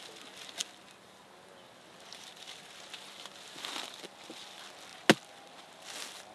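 Scattered sharp knocks, like chopping or cutting strokes, the loudest one a little past halfway, with a couple of short bursts of rustling between them.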